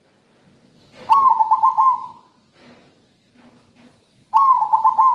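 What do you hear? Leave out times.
Caged zebra dove (perkutut) singing.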